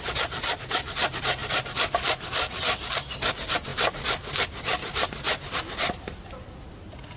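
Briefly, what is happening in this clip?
Vegetables rubbed hard against a flat metal hand grater resting on a wooden board.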